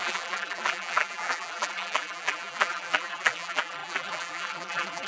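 Theatre audience applauding, with louder sharp claps standing out in a steady beat of about three a second.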